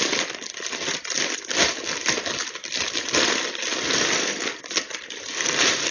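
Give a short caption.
Small LEGO pieces poured and shaken out of thin plastic bags, clattering into a plastic storage bin, with the bags crinkling as they are emptied. There are a few short pauses between bags.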